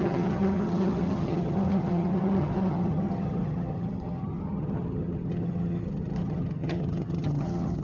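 Several small hatchback autograss race cars running flat out on a dirt track, their engines held at high revs with a wavering pitch. A few sharp clicks come about six and a half seconds in.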